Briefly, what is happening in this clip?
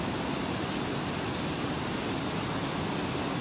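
Steady rush of river water running over shallow rapids.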